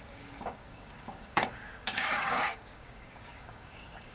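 A spatula stirring pointed gourds in a thick, watery poppy-seed gravy in a steel pan: a few light knocks against the pan, a sharp click about one and a half seconds in, then a short scraping stir about two seconds in.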